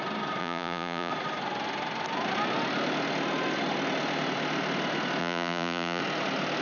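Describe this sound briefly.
Farm tractor diesel engines running steadily.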